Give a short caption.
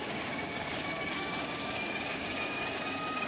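Train of railway tank wagons hauled by a TEM2 shunting diesel locomotive rolling past: a steady rumble of wheels on rail with clacking over the rail joints.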